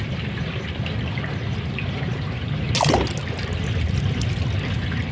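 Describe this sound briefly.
Steady ambience of flowing water with a low rumble underneath.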